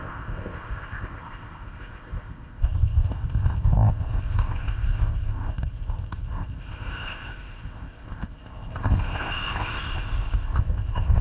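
Honda Foreman ATV running while bogged in deep mud, with mud and water sloshing and splattering around it and wind buffeting the microphone. The sound turns suddenly louder about two and a half seconds in.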